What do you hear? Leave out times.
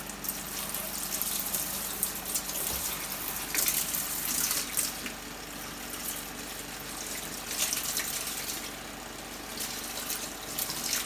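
Water from a hose running steadily into the plastic wash tub of a mini twin-tub washing machine, rinsing the tub out.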